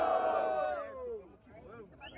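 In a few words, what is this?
crowd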